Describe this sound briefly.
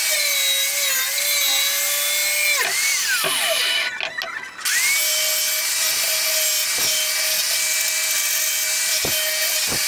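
Angle grinder with a cut-off disc cutting through a steel threaded rod held in a vise: a steady high whine over the hiss of the cut.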